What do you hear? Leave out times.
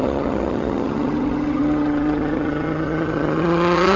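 Nissan GT-R R35's twin-turbo V6 with a Fi valvetronic cat-back exhaust and catless downpipes, accelerating hard through the gears. The engine note climbs with each pull and drops at each shift.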